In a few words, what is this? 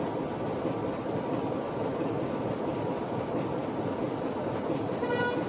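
train whistle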